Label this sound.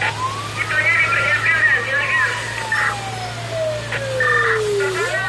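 siren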